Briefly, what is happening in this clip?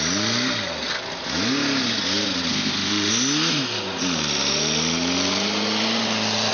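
Several bilcross cars' engines revving hard, their pitch climbing and dropping again and again with gear changes, several engines overlapping, with tyres sliding on loose gravel.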